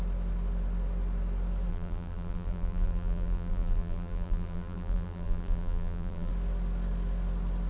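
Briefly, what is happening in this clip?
Bobcat S650 skid steer's diesel engine running steadily while it warms up.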